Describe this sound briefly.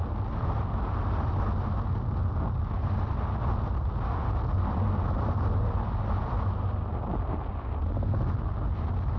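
Steady wind buffeting the microphone during a windfoiling run: a continuous low rushing noise with no breaks.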